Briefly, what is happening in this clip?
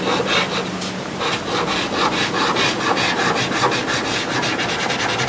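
Chunky blue colouring pencil scribbling on paper.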